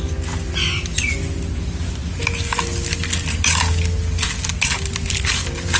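A metal spoon scraping and clinking against a ceramic plate while crisp fried garlic and chopped peppers are tossed together, with two sharper clinks about three and a half and four and a half seconds in.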